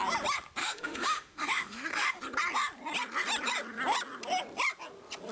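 Several boxer puppies yipping and whining as they play, a rapid string of short high calls overlapping one another.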